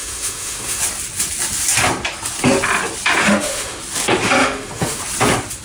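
Plastic deco mesh and artificial pine branches rustling and crinkling in several short bursts while the mesh is scrunched and tied onto the tree.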